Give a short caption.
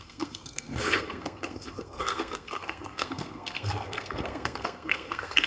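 People chewing and biting into fried chicken drumsticks, with scattered crunches and clicks and the odd clink of dishes.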